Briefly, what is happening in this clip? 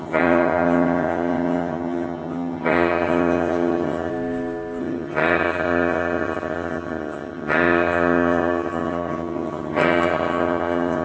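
Junghans pendulum wall clock striking the hour on its spiral gong.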